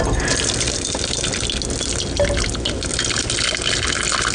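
Simmered cranberry pulp and juice pouring from a saucepan into a mesh strainer over a bowl: a continuous wet trickle made of many small drips and plops.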